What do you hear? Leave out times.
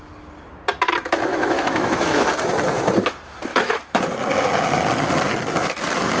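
Skateboard wheels rolling over rough asphalt.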